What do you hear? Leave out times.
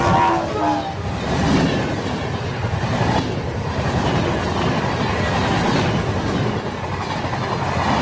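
Indian Railways WDM3A diesel-electric locomotive running past at speed with a Shatabdi Express rake of LHB coaches. The engine grows louder as it approaches.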